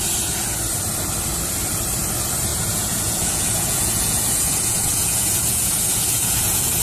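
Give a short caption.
Claas Lexion combine harvester running steadily while cutting and threshing rapeseed, a dense even mechanical noise with a thin high whine.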